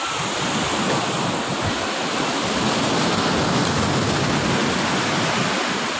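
Ocean surf on a beach: a wave rushing in that starts suddenly, builds to its loudest about three and a half seconds in, then fades away.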